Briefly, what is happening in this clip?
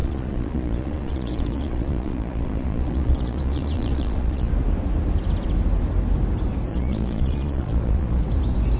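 City park ambience: a steady low rumble of distant traffic, with small birds chirping now and then.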